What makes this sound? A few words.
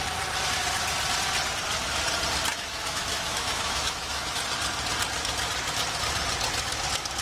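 aircraft engine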